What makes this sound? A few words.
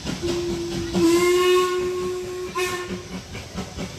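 steam locomotive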